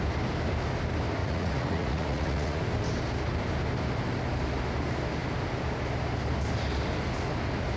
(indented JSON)
{
  "title": "El Barri Gòtic, Barcelona, Spain - stairwell thunder",
  "date": "2003-09-16 20:27:00",
  "description": "rain and thunder echoing in stairwell.",
  "latitude": "41.38",
  "longitude": "2.18",
  "altitude": "30",
  "timezone": "Europe/Madrid"
}